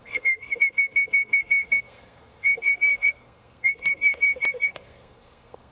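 A person whistling to a puppy in three quick runs of short, same-pitched notes, about five a second, with short pauses between the runs. It is a call meant to make the dog stop chewing and look up.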